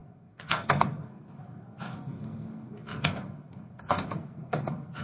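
Computer keyboard keys tapped one at a time as a number is typed: about a dozen separate clicks, some in quick pairs, with short pauses between them.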